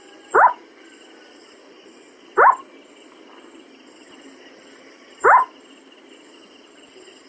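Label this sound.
owl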